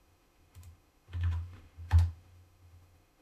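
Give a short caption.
Computer keyboard keystrokes and clicks: a handful of scattered taps.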